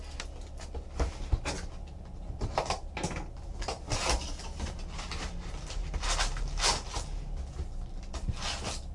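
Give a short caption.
A cardboard trading-card hobby box being opened and its foil-wrapped card packs lifted out and stacked, giving irregular rustles, crinkles and light taps.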